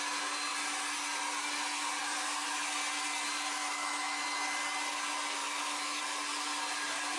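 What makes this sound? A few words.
hair dryer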